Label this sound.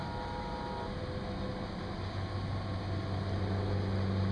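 boat engine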